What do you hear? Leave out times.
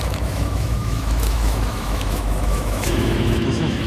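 An engine running steadily, a low rumble.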